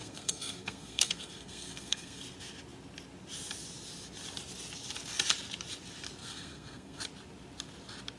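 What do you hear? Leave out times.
A sheet of paper being folded and creased by hand on a table. Soft rustling and scraping with a few sharp little taps and clicks.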